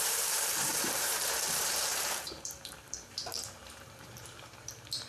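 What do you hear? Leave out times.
A piece of marinated chicken kabab dropped into hot oil in a kadai.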